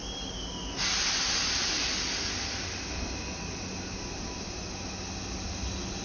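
Electric commuter train releasing compressed air: a sudden loud hiss starts about half a second in and slowly tapers off, over the train's low rumble. A brief high squeal comes just before the hiss.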